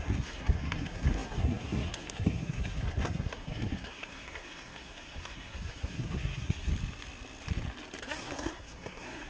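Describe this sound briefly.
Mountain bike riding a dirt singletrack: tyres rumbling over the ground and the bike rattling, with sharp clatters over bumps here and there.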